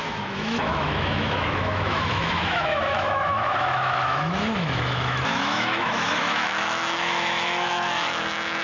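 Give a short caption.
Drift cars sliding past one after another. Their engines rev up and down in repeated rising and falling sweeps over continuous tyre squeal and skidding.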